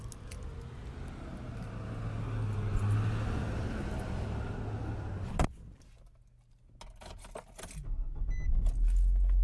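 Keys jangling while someone walks up to a parked car. A sharp click comes about five and a half seconds in, and a steady low rumble follows near the end.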